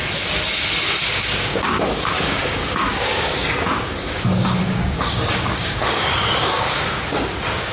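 Backyard cricket on a tiled courtyard: a run-up of footsteps, then a few sharp knocks of the ball bouncing on the tiles and meeting the bat, about one and a half to two and a half seconds in, with another knock near the end. A low hum comes in suddenly about halfway through.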